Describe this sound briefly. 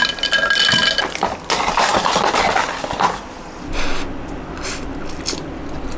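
Kitchen clatter: dishes and utensils knocked and set down on a counter.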